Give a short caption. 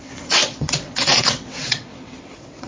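Hands-on work on a soft-top's metal rail and fabric: irregular knocks, scrapes and rubbing, and the rip of painter's tape being peeled off and torn, over a steady low hum.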